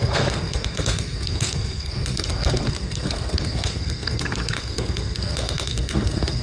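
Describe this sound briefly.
Crackling wood fire: irregular sharp pops and snaps of burning logs over a low rumble of flames, a few pops standing out louder.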